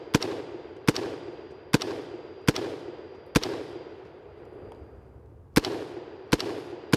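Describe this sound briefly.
Brownells BRN-Proto, a replica of the late-1950s Armalite AR-15 prototype, firing 5.56 mm ball in rapid semi-automatic fire.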